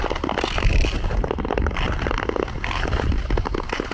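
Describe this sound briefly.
Ice skate blades scraping and crunching across lake ice in an uneven, continuous run of strokes.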